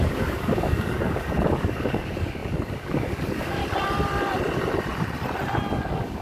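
Motorcycle engine running under way, with wind buffeting the microphone and street traffic around it. A short steady tone sounds about four seconds in.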